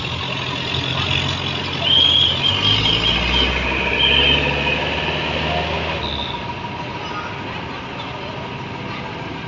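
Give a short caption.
A heavy Mercedes-Benz tow truck's diesel engine runs and pulls away, hauling a wrecked truck.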